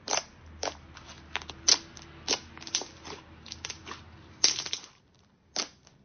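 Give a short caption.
Thick, glossy slime being pressed and poked by hand, giving a rapid run of sharp bubble pops and crackles.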